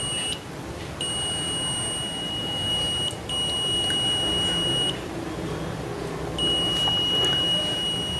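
Multimeter continuity beeper, a piezoelectric buzzer disc, giving a steady high-pitched tone while the test probes touch, which signals continuity and shows the buzzer works. The tone breaks off about half a second in and sounds three more times, each beep lasting one to two seconds.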